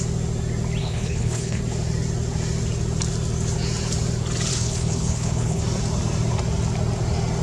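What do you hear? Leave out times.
A motor running steadily nearby: an even, low engine hum that holds the same level throughout, with a few brief faint high rustles over it.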